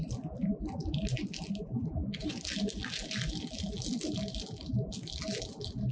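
Thin clear plastic bag crinkling and rustling as it is handled, in irregular crackly spells that are busiest a couple of seconds in and again near the end.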